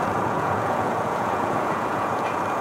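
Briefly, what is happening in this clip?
Boeing 747's four jet engines at takeoff thrust as it lifts off and climbs out: a steady, even roar.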